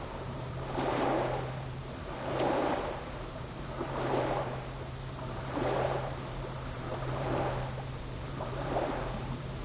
The sound of ripples and of a motorboat passing by. Recorded by me on a Tascam DR-05 in France in 2021.
bateau, boat, cote, engine, moteur, motor, motorboat, ripple, river, riviere, shore, vague, vaguelette, water, wave, wavelet, waves, yacht